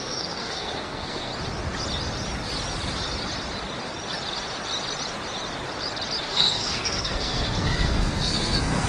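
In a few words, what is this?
sea waves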